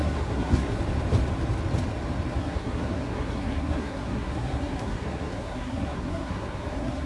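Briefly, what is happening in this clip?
Boeing 737-800 landing rollout heard in the cockpit: a loud, steady low rumble from the engines and the wheels on the runway.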